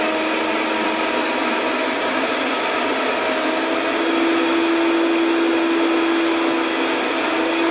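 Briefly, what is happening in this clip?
Countertop blender running on a smoothie setting, grinding frozen mango, coconut milk and ice while a tamper is pushed down through the lid.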